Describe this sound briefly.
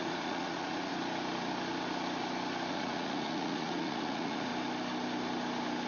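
Portable bandsaw mill's small gasoline engine running at speed while its band blade saws through a log, a loud steady drone with the hiss of the cut.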